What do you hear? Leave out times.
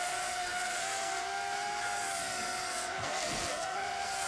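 Motors and 5-inch propellers of a 4S racing quadcopter whining steadily in fast low flight.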